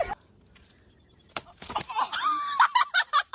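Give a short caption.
A person giggling in short, choppy bursts with a few clicks.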